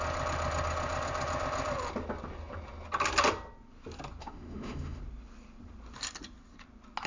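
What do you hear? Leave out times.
Juki sewing machine stitching steadily at speed, sewing down the open edge of a folded fabric strap.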